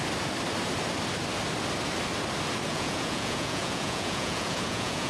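Tuolumne River white water cascading down a steep granite slab: a steady rush of falling water with no letup.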